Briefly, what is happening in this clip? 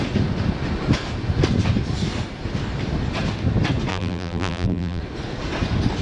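A diesel-electric passenger train passing close by, hauled by a GEU-20 locomotive, with a constant rumble.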